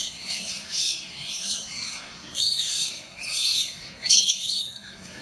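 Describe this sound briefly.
A flock of lorikeets, rainbow lorikeets among them, calling: many high-pitched squawks and chatters in quick succession, overlapping one another, over a steady low hum.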